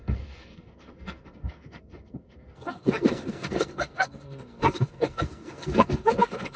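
Fast-forwarded sounds of a climber on a home plywood bouldering wall: quick, high panting breaths mixed with knocks and scuffs of shoes and hands on the holds and boards. The sounds thicken into a rapid clatter from about two and a half seconds in.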